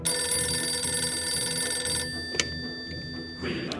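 Telephone bell ringing for about two seconds, then stopping, followed by a single sharp click.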